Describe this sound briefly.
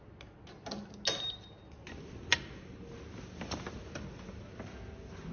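Hotel self-check-in kiosk.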